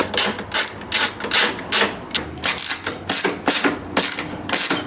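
Hand ratchet on a long extension clicking in short, even swings, about two to three a second, as it backs out a T30 Torx screw.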